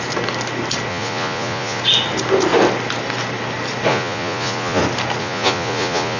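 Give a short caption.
Tracing paper and tape being handled: scattered soft crinkles, rustles and small clicks as the sheet is pressed flat, taped down at its edge and lifted.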